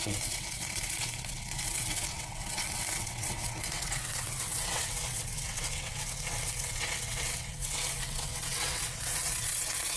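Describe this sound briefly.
Brandy flambéing in a saucepan over butter and onion.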